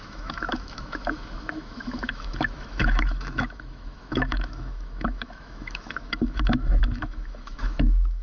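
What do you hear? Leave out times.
Sea water sloshing and splashing against a GoPro Hero 9 in its waterproof housing as it bobs at the surface, sounding muffled through the housing.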